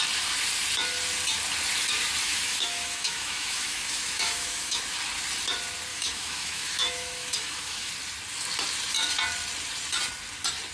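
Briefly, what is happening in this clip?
Pork and pineapple sizzling in a wok just after water is poured in, the hiss fading to a quieter bubbling simmer.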